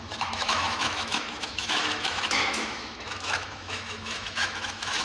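Putty knife scraping across a wall, prising off cracked, flaking paint in irregular scratchy strokes with crackling as the flakes break away from the bad plaster.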